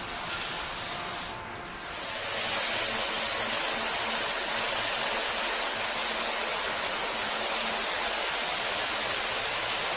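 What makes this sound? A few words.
water spray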